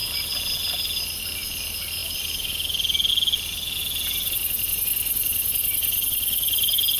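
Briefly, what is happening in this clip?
Night insects chirping in a steady repeating pattern over hiss from the trail camera's microphone.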